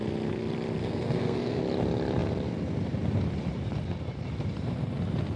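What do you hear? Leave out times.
Harley-Davidson Street Glide V-twin engine running steadily while riding, heard under a constant rush of wind and road noise.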